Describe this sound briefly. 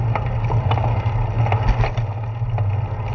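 Wind rushing over a handlebar-mounted GoPro Hero 4 and road rumble coming through a bicycle's handlebars as it sets off and rides.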